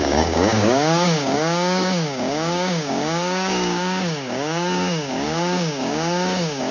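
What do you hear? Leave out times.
Stihl MS 192T top-handle chainsaw's small two-stroke engine running at idle.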